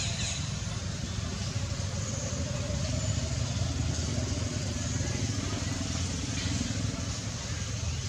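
Steady low rumble of a distant motor vehicle engine, its pitch sliding slowly down and a little louder in the middle. Just after the start comes a brief high whistle that falls in pitch.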